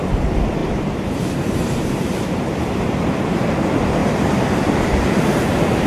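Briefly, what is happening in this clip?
Ocean surf.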